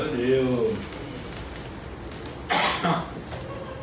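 A person's short voiced moan, then a sharp breathy outburst, the loudest sound, a little under three seconds in. These are reactions to being pressed on during acupressure.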